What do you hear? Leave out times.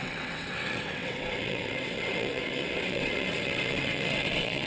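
Portable drum concrete mixer running steadily, churning a batch of concrete mix for curb extrusion.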